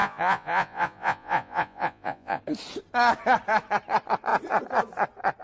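A man laughing hard in a long run of rapid "ha" pulses, about four a second, with a short break about two and a half seconds in before a higher-pitched burst starts the laugh again.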